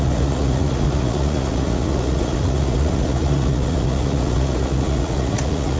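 Steady engine and road rumble heard from inside a moving car's cabin, driving at town speed.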